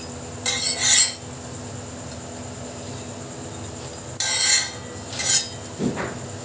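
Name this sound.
kitchen utensils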